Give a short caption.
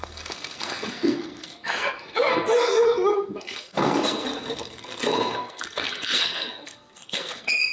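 People laughing and shrieking.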